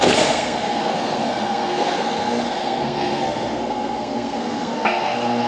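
Steady mechanical hum with held low tones, broken by a sharp knock near the start and another about five seconds in.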